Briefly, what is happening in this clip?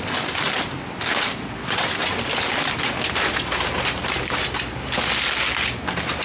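Aluminium foil crinkling in a run of irregular crackling bursts as it is opened and folded back from a wrapped rack of ribs.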